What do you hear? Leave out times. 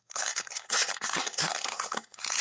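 Foil wrappers of Panini basketball card packs being torn open and crinkled by hand.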